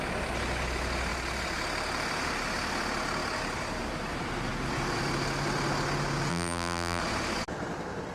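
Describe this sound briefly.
Road traffic on a busy road: cars and vans running and passing close by, a steady wash of engine and road noise.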